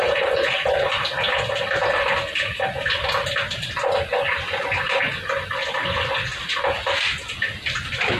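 Hot ginger and lemon-peel liquid pouring from a metal pot through a small sieve into a plastic jug, trickling and splashing as the jug fills. The pouring eases off near the end.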